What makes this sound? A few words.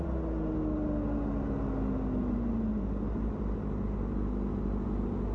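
motorcycle engine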